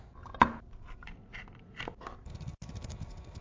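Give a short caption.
Kitchen prep sounds.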